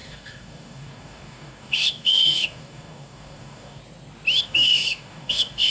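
A whistled two-note call, a short rising note followed by a longer steady one, given three times: about two seconds in, again about four and a half seconds in, and once more a second later.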